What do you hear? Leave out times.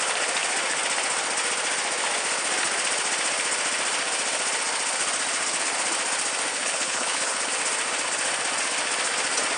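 Miniature railway train on the move, heard from a coach behind its small steam-outline locomotive: a steady small-engine note with wheels rolling on the rails and occasional clicks.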